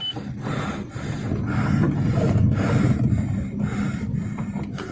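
Rumbling road noise inside a car rolling slowly over a rough dirt track, with a few light knocks and rattles.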